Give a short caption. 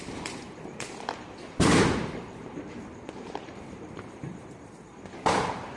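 Firecrackers and fireworks going off across the neighbourhood.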